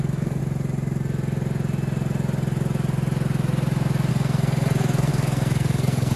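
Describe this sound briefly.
Lawn tractor's engine running steadily as the tractor drives over ice on tires studded with self-tapping screws.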